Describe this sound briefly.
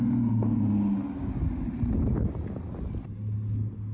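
Supercharged Audi A7 engine and exhaust on a drive-by. It runs steadily as the car comes near.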